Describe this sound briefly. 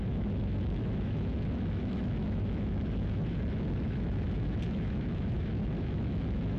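Jet airliner heard from inside the cabin, its engine noise growing steadily louder.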